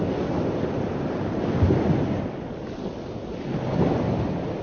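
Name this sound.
wind and waves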